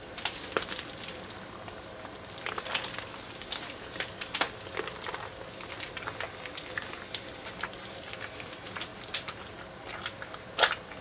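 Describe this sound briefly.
Clear slime packed with Orbeez water beads being squeezed and kneaded by wet hands: irregular wet crackling and clicking.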